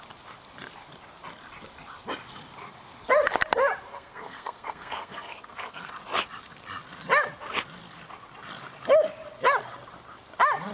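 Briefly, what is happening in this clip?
Dogs barking in short, high barks, often two or three in quick succession.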